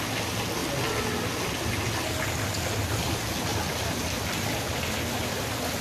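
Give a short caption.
Thin streams of water falling like rain from above, splashing steadily onto rocks and into a garden pond.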